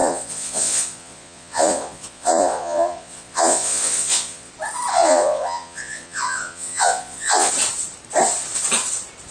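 A small dog barking at its own reflection in a mirror: about a dozen short barks at uneven intervals.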